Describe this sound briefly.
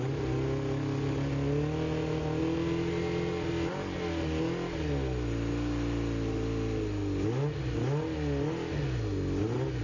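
Four-cylinder motorcycle engine with a bank of four carburetors running.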